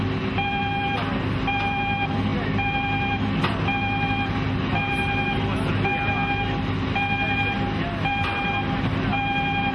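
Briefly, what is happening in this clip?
Mobile rubber-tyred yacht gantry crane running.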